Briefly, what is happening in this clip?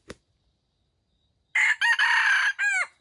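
A red junglefowl (wild chicken) rooster flaps its wings in four quick beats.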